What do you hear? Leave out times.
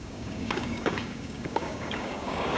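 Tennis rally.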